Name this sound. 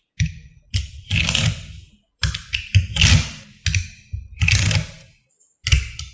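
magnetic balls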